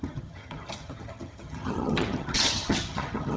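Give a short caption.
A golden retriever puppy and a Great Pyrenees/lab mix romping in play: scuffling.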